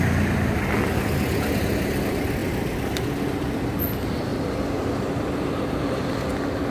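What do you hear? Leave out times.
City street traffic: a steady wash of road noise.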